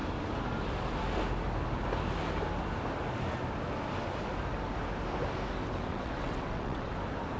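Steady rushing wash of water from a large motor yacht's bow wave and hull as it moves along the river, mixed with wind on the microphone.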